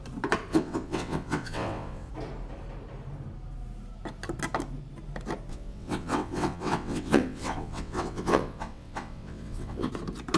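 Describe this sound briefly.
Hard plastic parts of a new juicer being handled and fitted onto its body: bursts of quick clicks and clatter with short pauses between them.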